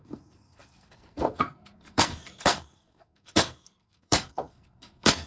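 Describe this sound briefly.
Pneumatic framing nailer firing nails into 2x4 lumber: about a dozen sharp shots at irregular intervals, some in quick pairs.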